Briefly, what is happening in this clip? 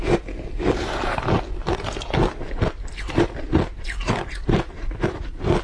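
Close-miked crunching of matcha-flavoured ice being bitten and chewed.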